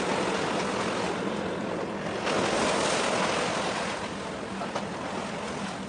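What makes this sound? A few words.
aircraft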